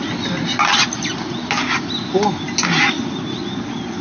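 Utensils scraping and clinking in a pot and bowls of ramen: three short noises about a second apart, over a steady low background noise.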